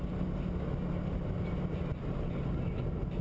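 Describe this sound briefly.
Stock exhaust of a Jeep Grand Cherokee WJ's 4.7-litre High Output V8, heard from inside the cabin as the engine pulls hard near 4000 rpm.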